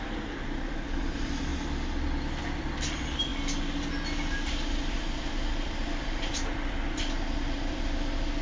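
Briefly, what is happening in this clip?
Mercedes-Benz Citaro G C2 articulated bus engine running steadily at idle. A few sharp clicks sound over it.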